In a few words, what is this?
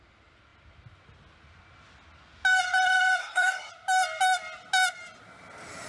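train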